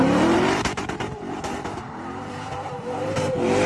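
Large SUV's engine revving hard as it spins its tyres in a burnout. The pitch climbs steeply at the start, a steady tyre squeal runs through the middle, and the engine note rises again near the end.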